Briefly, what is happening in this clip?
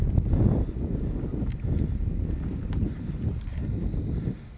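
Mountain bike riding a dirt singletrack: wind buffeting the camera microphone with the rattle and clatter of the bike over the trail.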